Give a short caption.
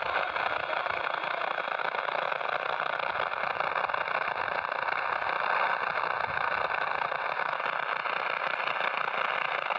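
Transistor radio speaker giving a steady static hiss, with a faint thin whistle running through it.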